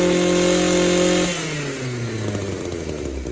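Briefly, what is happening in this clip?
Echo string trimmer's two-stroke engine running, its loose intake manifold tightened and gasket renewed, the vacuum leak behind its no-start cured.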